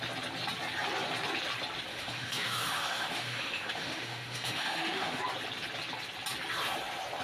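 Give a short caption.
Thick chicken curry gravy bubbling and sizzling in a kadai as it cooks down to thicken, with the spatula scraping and knocking against the pan now and then.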